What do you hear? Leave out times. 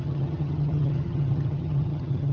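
A car driving on a rain-wet road, heard from inside the cabin: a steady low rumble of engine and tyre noise.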